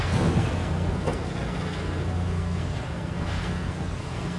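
A steady low engine hum with a faint hiss over it and one or two faint knocks, from the film's soundtrack.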